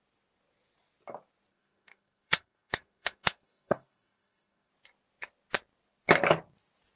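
Sharp metallic clicks from a just-repaired ABUS XP1 lock cylinder being handled and worked: about nine separate clicks, then a louder, longer clatter near the end.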